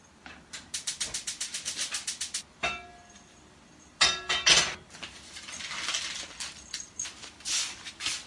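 Kitchen worktop sounds: a fast run of even clicks lasting about two seconds, then a ringing clink of metal or crockery, and a louder double clink a second and a half later. Light rustling and soft knocks follow.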